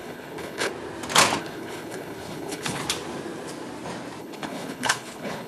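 A door being handled: sharp knocks and clunks, the loudest about a second in and another just before the end, with a few lighter ones between, over a faint steady background.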